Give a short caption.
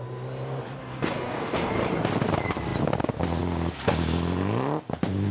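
Rally car engine at full throttle through a bend.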